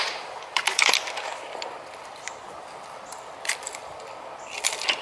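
Sharp clacks and knocks of stone on stone as geodes are tossed and handled on creek gravel: one early, a quick cluster about half a second in, and a few more near the end. A faint steady rush of the creek runs beneath.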